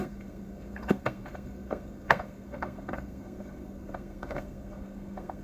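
Irregular light clicks and taps of a Phillips screwdriver and screw against a hard plastic battery case as a screw is fitted and driven in from underneath.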